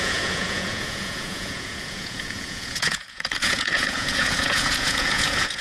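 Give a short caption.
Dirt bike engine running as the bike is ridden along a forest trail.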